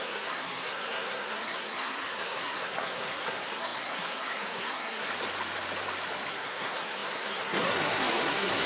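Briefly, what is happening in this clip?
Steady rush of a small mountain stream flowing over rocks.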